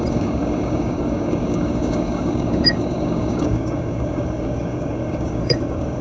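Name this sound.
room tone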